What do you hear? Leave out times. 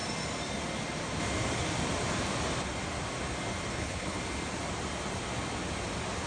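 Steady, loud machinery noise of a bottling plant.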